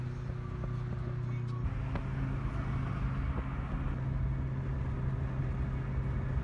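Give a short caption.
Cars travelling at freeway speed: a steady low engine drone with road and wind noise.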